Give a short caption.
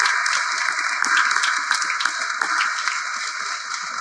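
Crowd applauding: many people clapping, with a few louder individual claps standing out.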